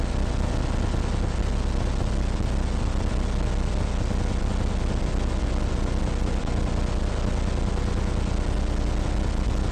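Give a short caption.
Loud, steady engine and wind rumble recorded from a moving vehicle, distorted and unchanging throughout.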